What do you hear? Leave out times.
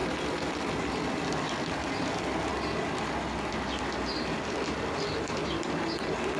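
OO gauge model train running on its track: a steady rolling rumble of wheels on rail.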